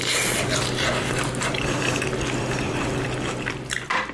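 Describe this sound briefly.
A fried chicken drumstick in seasoned powder coating being bitten and chewed close to the microphone: repeated bites and chewing.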